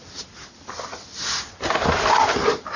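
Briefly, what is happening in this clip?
Cardboard packaging being handled: rustling and scraping in two spells, with scattered light clicks and knocks, as the mini quadcopter is taken out of its cardboard box insert.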